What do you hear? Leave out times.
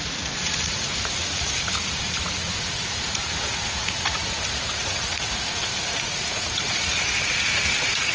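Pork and shrimp sizzling on a moo kratha grill pan over a charcoal stove.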